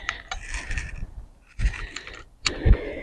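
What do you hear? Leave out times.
Small clicks and taps of fishing tackle being handled at close range, with a few dull knocks.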